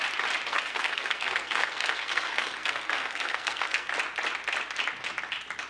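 Audience applauding, a dense steady patter of many hands that dies away near the end.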